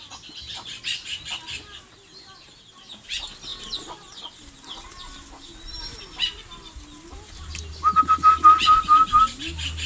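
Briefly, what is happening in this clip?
Zebra dove chicks flapping their wings and scrabbling as they jostle each other to peck seed from a hand-held feed ball, with fluttering and bird calls throughout.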